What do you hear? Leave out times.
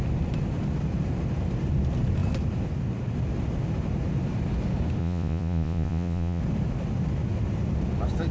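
Steady low rumble of a heavy truck's engine and tyres, heard from inside the cab while cruising on a highway.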